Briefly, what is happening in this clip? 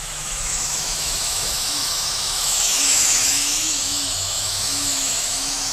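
Air-fed paint spray gun hissing as it sprays.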